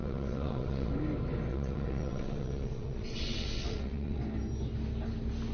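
Inside a SOR NB 12 city bus: the engine hums steadily at low speed as the bus draws up and stops, and a little over three seconds in there is a short hiss of air from the air brakes.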